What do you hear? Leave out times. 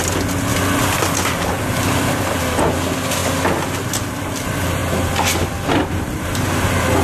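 Volvo excavator with a demolition grapple tearing into a wood-frame house: its diesel engine and hydraulics run steadily under cracking, splintering wood and falling debris.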